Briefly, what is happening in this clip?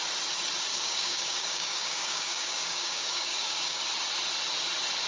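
End mill cutting an aluminium block on a CNC vertical machining center: a steady high-pitched cutting hiss and whine.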